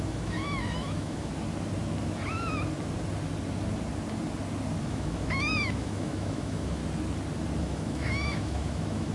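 Newborn kitten mewing four times: faint, short, high-pitched squeaks, each rising then falling in pitch, a couple of seconds apart.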